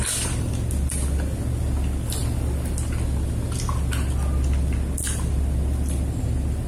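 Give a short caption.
A person eating spicy chicken feet with rice by hand: chewing and wet lip-smacking, with scattered short smacks.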